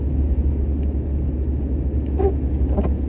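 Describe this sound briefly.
A car driving, with a steady low road-and-engine rumble throughout.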